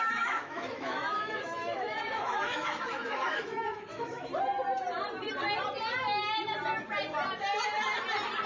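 A group of women talking and exclaiming over one another: loud, overlapping chatter with no single voice standing out.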